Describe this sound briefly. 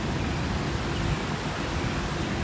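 Steady outdoor background noise, an even hiss over a low rumble.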